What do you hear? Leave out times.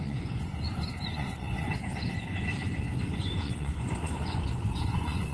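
Low rumble of a passing train moving away, with small birds chirping again and again over it.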